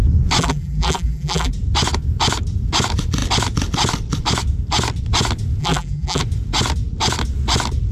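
Airsoft gun fired in a steady string of single shots, about two to three a second, starting about half a second in, over a low rumble of wind and handling noise on the microphone.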